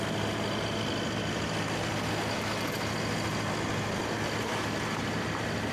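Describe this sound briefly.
A steady low hum under a wash of wind and water noise, unchanging throughout.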